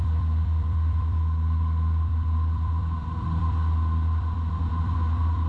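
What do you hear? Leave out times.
Single-engine piston airplane engine at full takeoff power, heard inside the cockpit as a loud, steady drone through the takeoff roll and climb-out.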